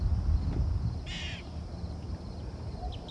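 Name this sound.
crow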